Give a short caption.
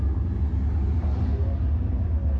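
Steady deep rumbling drone with a strong low hum that holds unchanged throughout.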